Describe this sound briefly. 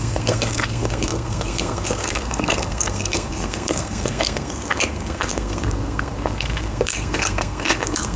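Close-up mouth sounds of a woman eating sushi rolls: biting and chewing.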